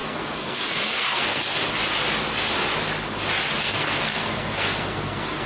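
Jiu-jitsu gis rustling and bodies shifting on a mat as two grapplers work an escape from the mount, in two slow hissy swells over a faint steady low hum.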